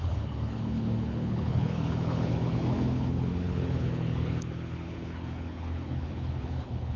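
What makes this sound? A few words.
car engine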